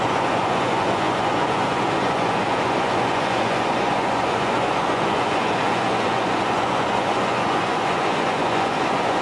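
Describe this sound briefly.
Cessna 172's piston engine and propeller running steadily, heard inside the cabin during the final descent to landing.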